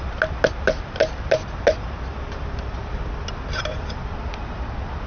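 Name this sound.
tin can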